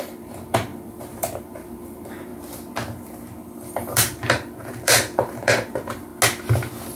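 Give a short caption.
Irregular clicks, knocks and rattles of the plastic housing of a handheld vacuum cleaner being handled, turned over and fitted together, with a faint steady hum underneath.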